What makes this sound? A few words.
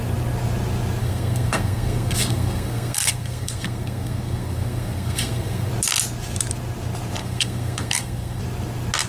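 lock parts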